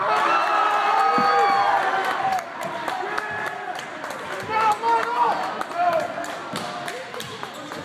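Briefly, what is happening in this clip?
Basketball game in a gymnasium: many voices shouting and cheering over one another, with a basketball bouncing and thudding on the court, all echoing in the large hall.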